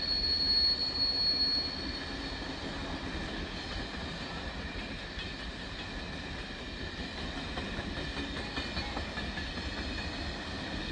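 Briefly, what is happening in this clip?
VR Sr1 electric locomotive hauling a freight train past.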